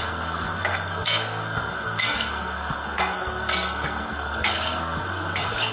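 A flat metal spatula stirring and scraping a thick vegetable curry of baby corn and peas around a black kadai, with a sharp scrape about once a second over a soft sizzle.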